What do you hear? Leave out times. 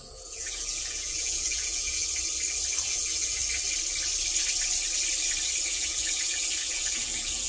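Metro-North M3 railcar toilet flushing. A few sharp knocks come first.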